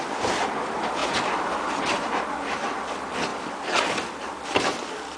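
Rottweiler pawing and digging at a quilt on a bed: steady fabric rustling with a few sharper scratches.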